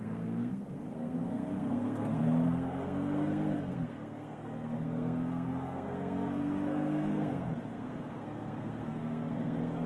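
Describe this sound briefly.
Smart ForTwo's 999 cc three-cylinder petrol engine heard from inside the cabin.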